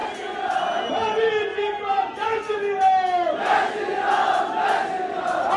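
A large crowd shouting and cheering, many raised voices overlapping at once.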